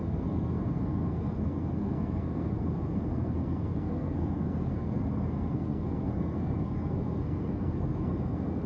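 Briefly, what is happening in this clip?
Steady cabin noise of a Boeing 737-700 in flight: the CFM56-7B turbofans and the airflow over the fuselage give an even, unbroken drone inside the cabin. It is strongest in the low range, with a faint steady higher tone above it.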